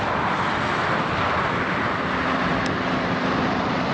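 Road traffic passing on a busy road: a steady rush of tyres and engines, with a low engine drone coming in about two seconds in.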